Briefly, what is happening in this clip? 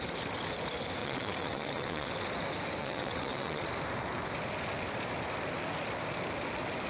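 Car driving at steady speed: continuous engine and tyre noise.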